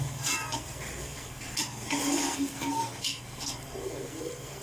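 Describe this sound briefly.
A steel perforated skimmer and a spoon clinking and scraping against an aluminium pot while stirring fried banana pieces in oil.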